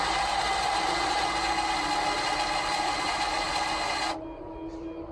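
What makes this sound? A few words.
stabilizer motor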